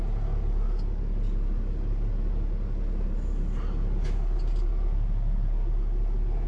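Peterbilt 389 semi truck's diesel engine running at low speed, heard from inside the cab while the rig is slowly reversed: a steady low rumble with a few faint clicks.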